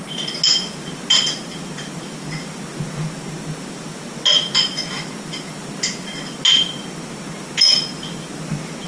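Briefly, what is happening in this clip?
A few sharp, ringing clinks of glass or crockery.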